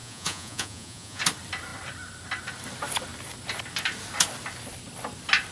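Irregular sharp clicks and knocks, a metallic rattle of the aluminum jon boat and its trailer shifting as the rig is moved, with the loudest knock about five and a half seconds in.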